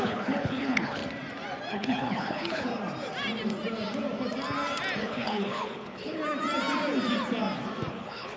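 Young footballers and coaches shouting and calling to each other across the pitch, many of the voices high-pitched, over a low chatter of spectators.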